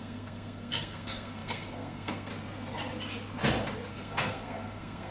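Glass beer bottles being handled, clinking and knocking a handful of times over a steady low hum, the loudest knock about three and a half seconds in.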